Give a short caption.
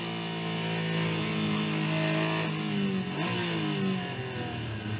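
Porsche 718 Cayman GT4 Clubsport's naturally aspirated flat-six, heard from inside the cockpit, working hard through a racing lap. Its pitch climbs steeply and drops sharply at each upshift, several times over, with rougher stretches of braking and downshifting between.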